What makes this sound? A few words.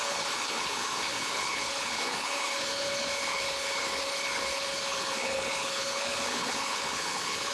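hand mixer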